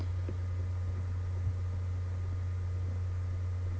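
Steady low electrical hum with a faint hiss behind it: the recording's background noise. One faint click comes about one and a half seconds in.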